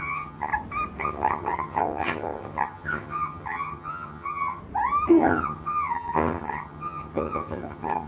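Puppies whimpering and yelping, a quick run of short, high, whiny cries that stop about a second before the end.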